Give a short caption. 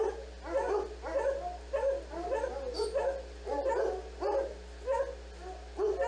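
Dogs baying.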